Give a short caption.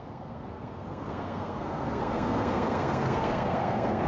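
Firefighting air tanker flying low nearby.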